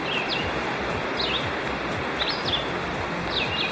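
Steady rush of a mountain river, with a bird giving short high chirps about once a second and a thin steady high tone.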